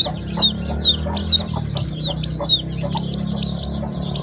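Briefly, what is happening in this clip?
Chick peeping in a steady run of short, high peeps as it hatches, while its eggshell is picked away by hand, with small clicks of shell and straw.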